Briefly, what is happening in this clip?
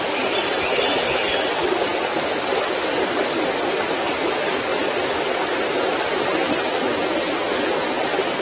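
A shallow creek running over rocks.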